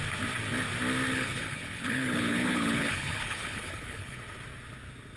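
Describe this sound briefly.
Enduro motorcycle engine revving in repeated bursts as the throttle opens and closes, each burst rising in pitch and falling away between, over a steady hiss.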